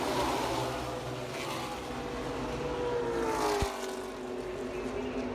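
A pack of NASCAR stock cars' V8 engines passing at racing speed, several engine notes overlapping and sliding in pitch as the cars go by.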